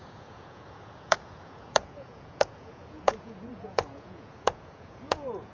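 A tool striking timber eight times in a steady rhythm, about three blows every two seconds, each blow sharp and clean, while a stone-walled hut is roofed with wooden poles.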